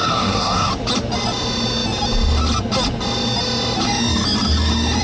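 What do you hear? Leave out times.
Delta 3D printer printing: its stepper motors whine in tones that slide up and down in pitch as the print head changes speed and direction, over a steady cooling-fan hum, with occasional short clicks.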